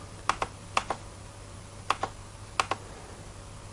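Computer mouse button clicked five times at an unhurried, uneven pace, each click a quick double snap of press and release, over a faint steady background hum.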